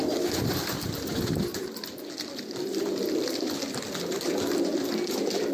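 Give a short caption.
Manbij domestic pigeons cooing steadily, many voices overlapping without a break.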